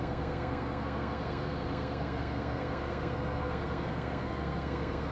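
Case tractor's diesel engine running steadily while it drives a Supreme vertical feed mixer through the PTO, mixing the cows' ration.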